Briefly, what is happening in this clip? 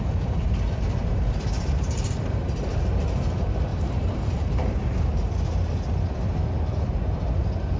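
Diesel freight train running, a steady low rumble.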